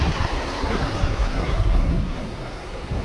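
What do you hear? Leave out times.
Small waves washing up and running back over a sandy beach, with wind buffeting the microphone in gusts.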